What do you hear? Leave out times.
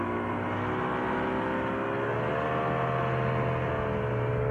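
Mercury XR2 150 two-stroke V6 outboard doing a hole shot.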